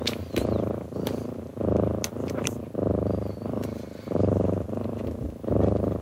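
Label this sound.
kitten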